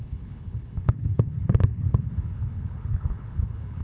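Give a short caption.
Aerial fireworks shells bursting in an irregular, often rapid series of sharp bangs, with a continuous low rumble between them.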